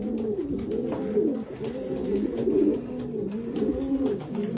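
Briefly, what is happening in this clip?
Many racing pigeon cocks cooing in their loft nest boxes, a dense chorus of low overlapping coos with scattered light clicks. The cocks are stirred up at being shown their hens.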